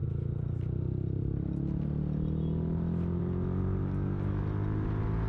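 Yamaha R15S's 155 cc single-cylinder four-stroke engine heard through a loud aftermarket exhaust while riding. It runs steadily for about two seconds, then its revs rise gradually as the bike accelerates.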